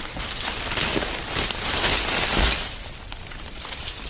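Rustling through brush and dry leaf litter, with three sharp cracks about one, two and two and a half seconds in.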